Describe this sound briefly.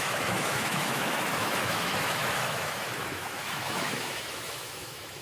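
Ocean surf breaking and washing up a sandy beach: a steady rush that swells and eases with each incoming wave.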